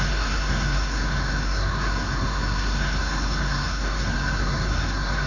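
Milk pouring in a steady stream from a plastic jug into a nonstick frying pan of boiled barley.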